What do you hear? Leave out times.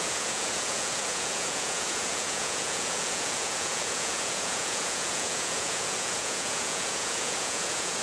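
Loud, steady rush of whitewater rapids and small cascades pouring over boulders and rock ledges in a mountain river.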